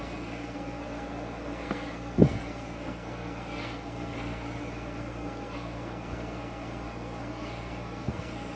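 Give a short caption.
Steady background hum of a small fan or motor, holding one even pitch with a few fixed tones, during hand soldering.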